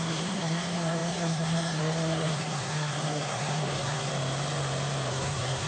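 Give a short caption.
Allis-Chalmers D21 pulling tractor's turbocharged diesel engine running flat out at steady high revs under load, dragging a weight-transfer sled.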